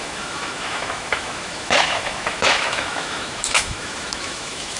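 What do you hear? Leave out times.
Shotgun shots at a clay shoot.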